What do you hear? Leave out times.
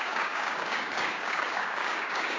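Audience applauding.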